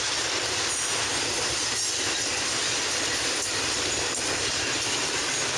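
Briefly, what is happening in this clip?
Intermodal freight train's cars rolling past, a steady noise of steel wheels running on the rails.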